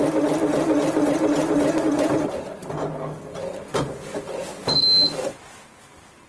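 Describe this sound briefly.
Janome 5270 QDC computerised sewing machine stitching a buttonhole by itself, its motor humming steadily and the needle running at a fast even rate.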